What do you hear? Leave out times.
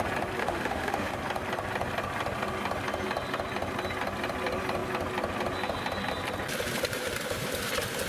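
Small farm tractor's diesel engine running steadily under load with a clattering beat as it pulls a disc harrow through dry soil.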